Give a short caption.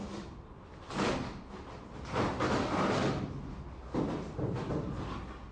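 Packaging being handled: a run of short rustles and knocks, like bubble wrap and cardboard boxes being moved.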